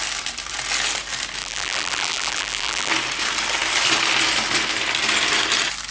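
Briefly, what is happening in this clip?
Thin plastic Lego parts bags crinkling as they are pulled open and handled, with loose plastic bricks clinking and rattling inside.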